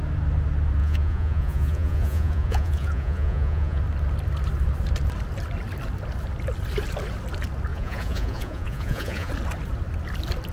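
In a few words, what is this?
engine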